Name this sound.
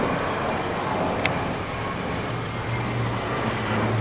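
vehicle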